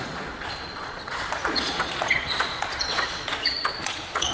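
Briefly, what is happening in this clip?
Table tennis balls clicking on tables and bats in an echoing hall, in irregular runs of sharp knocks, many with a short high ping.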